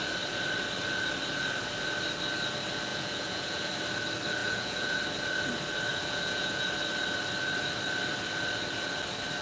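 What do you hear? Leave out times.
Tool and cutter grinder running with its cup wheel spinning free, a steady whine with two high tones over a mechanical hum.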